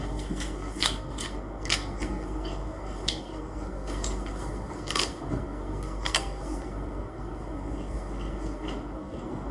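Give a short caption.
Crisp bites and chewing of raw cucumber.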